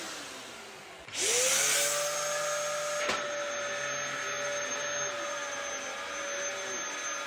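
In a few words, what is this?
electric motor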